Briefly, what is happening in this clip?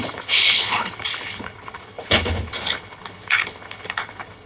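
Chopsticks and a ladle clinking and knocking against a clay donabe hotpot while its contents are arranged and skimmed.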